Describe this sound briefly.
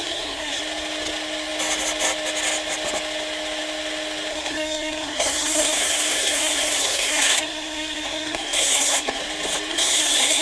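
Hand-pump Waxoyl sprayer working.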